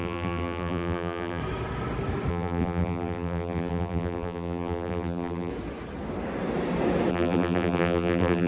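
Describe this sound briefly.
Seoul Line 2 electric subway trains.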